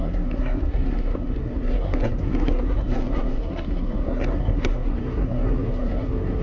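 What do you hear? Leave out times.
Wind rushing over the camera microphone of a riding mountain bike, with scattered short rattles and clicks as the bike rolls over the rough, cracked lane.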